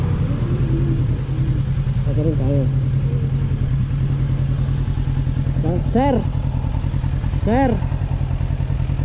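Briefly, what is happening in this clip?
Motorcycle engine running under way.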